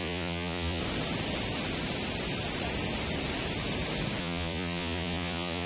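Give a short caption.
River water rushing steadily through a narrow rock gorge: an even, unbroken wash of noise.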